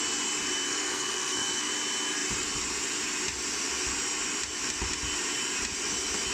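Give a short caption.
Food processor motor starting up and grinding a thick falafel mixture.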